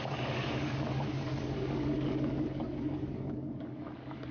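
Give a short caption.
Swapped-in 6.0-litre LS V8 in a Chevrolet squarebody pickup, running as the truck moves off under its own power.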